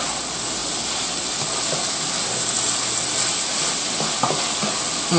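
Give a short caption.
Seasoned meat and sausage sizzling steadily in a skillet over high heat while being stirred with a spoon, with a couple of clicks of the spoon against the pan.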